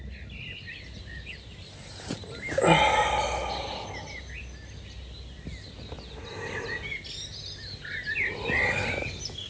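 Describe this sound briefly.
Birds chirping and calling from the surrounding bush in the early morning, many short chirps overlapping.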